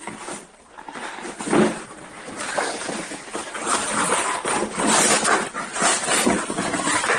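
Corrugated cardboard box being opened by hand: flaps scraping and rustling as they are folded back, with a couple of dull knocks, the loudest about one and a half seconds in.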